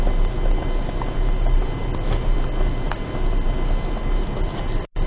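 Pen stylus tapping and sliding on a tablet screen while handwriting an equation: quick, irregular light clicks over a steady low hum. The sound drops out for an instant near the end.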